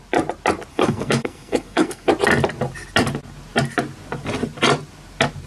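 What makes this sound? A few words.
toy figure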